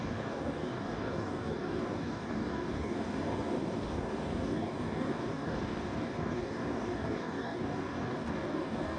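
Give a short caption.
Homemade jet engine built from a butane canister and an old tailpipe running: a steady, loud rush of burning fuel and blown air.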